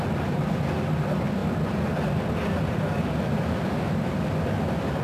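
Steady low rumble of a third-generation Kinki Nippon Sharyo light-rail car running on the line, heard from inside the passenger cabin.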